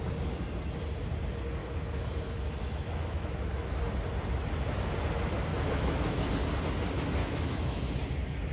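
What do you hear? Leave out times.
Autorack freight cars rolling past: a continuous rumble of steel wheels on rail that swells and eases, with scattered clicking over rail joints and a steady whine underneath.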